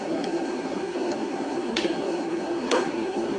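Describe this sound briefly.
A steady background hum with a few light metallic clicks and taps, as a hex key, the planer's gearbox plate and its roller chain are handled.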